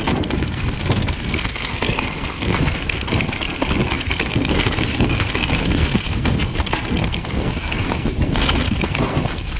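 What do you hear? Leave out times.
Mountain bike riding over a dirt singletrack, heard through an action camera's microphone: steady wind buffeting over the rumble and chatter of the tyres on the trail.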